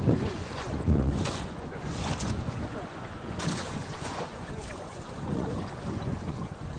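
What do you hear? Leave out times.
Wind buffeting the microphone over small waves washing onto a sandy beach.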